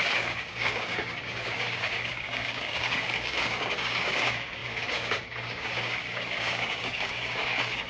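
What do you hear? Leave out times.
Plastic-wrapped case of bottled water crinkling and crackling unevenly as it is lifted and lowered, the wrap and thin bottles rustling and clicking, over a steady low hum.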